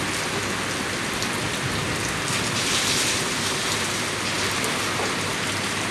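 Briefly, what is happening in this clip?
Heavy rain falling steadily onto standing water on a flat concrete surface, a dense patter of drops splashing.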